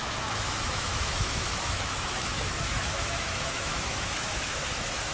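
Steady rushing and splashing of the square's fountain jets falling into the pool.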